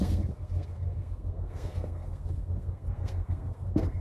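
Pelargonium stems and leaves rustling as they are handled and cut back, with a few faint clicks that fit secateurs snipping the stems, over a steady low hum.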